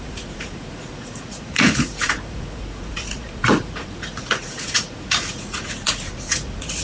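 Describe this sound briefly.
Bowman trading cards flipped through and slid off a stack by hand, with scattered light clicks and taps of card against card.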